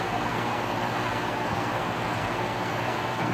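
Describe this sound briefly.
2001 Carrier 5-ton air conditioner running steadily: a constant low hum under an even rushing noise, with no change in level or pitch.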